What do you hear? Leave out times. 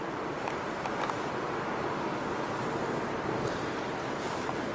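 Steady rushing wind noise on the microphone, mixed with choppy lake water.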